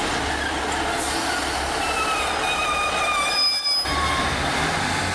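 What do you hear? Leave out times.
Class 150 Sprinter diesel multiple unit running into the platform.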